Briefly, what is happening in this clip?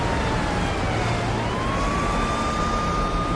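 A siren wailing.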